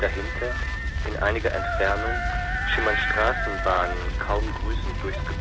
program: sound constructions - no maps for these territories
compilation from various sounds, related to or important for the maps project
Berlin, Deutschland